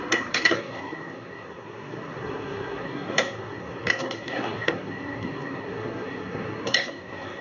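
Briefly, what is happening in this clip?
Wooden spatula stirring a thick chicken and potato curry in a non-stick saucepan, with several sharp knocks and clinks against the pan.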